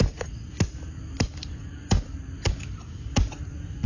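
Meat cleaver chopping through a whole patin-type catfish onto a plastic cutting board: sharp, evenly spaced chops, about one every two-thirds of a second.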